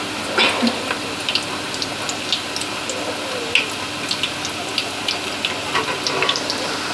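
Onion pakodas deep-frying in hot oil in a kadai: a steady sizzle with scattered sharp pops and ticks.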